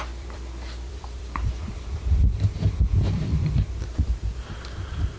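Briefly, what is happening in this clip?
Steady low hum with scattered small clicks and taps of plastic model parts being handled.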